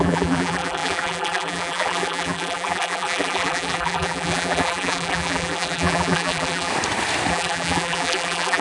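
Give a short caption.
Swimmers splashing through open water, a steady wash of splashing and rushing noise, with gusts of wind buffeting the microphone now and then.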